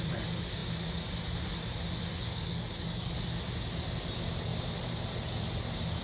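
Steady mechanical hum with a constant hiss over it. A short rising squeak comes right at the start.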